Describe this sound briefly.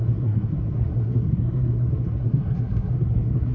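Steady cabin noise inside an Airbus A330-300 on final approach: a constant low rumble of airflow and its Rolls-Royce Trent 700 engines, with a faint steady whine on top.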